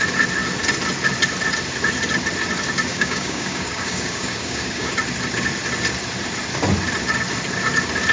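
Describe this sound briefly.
Rain pattering steadily during a thunderstorm.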